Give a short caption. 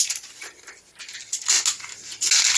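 Plastic shrink-wrap being picked at and torn off an L.O.L. Surprise toy ball. A few short crackling tears come first.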